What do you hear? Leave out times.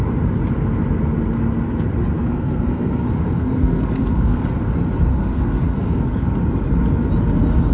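Boeing 737 MAX 8's CFM LEAP-1B turbofan engines heard from inside the cabin over the wing, spooling up to takeoff thrust.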